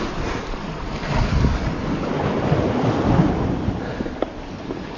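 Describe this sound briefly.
Sea waves washing and breaking over rocks, with wind buffeting the microphone.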